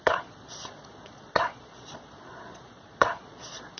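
Close-mic ASMR whispering: four sharp clicks, the first three each followed a moment later by a short, soft, breathy whisper.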